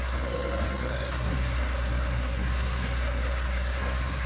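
Massey Ferguson 290 tractor's four-cylinder diesel engine running steadily under load while it pulls a rear-mounted tiller through dry soil, with a steady high whine over the engine.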